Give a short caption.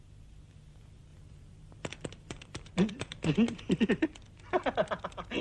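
A man chuckling and laughing softly to himself in several short bursts.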